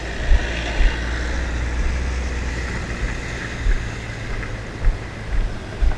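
Wind buffeting the microphone of a camera on a bike riding a rough gravel track, with low thumps from the bumps. A van drives past close by, a steadier low drone through the middle.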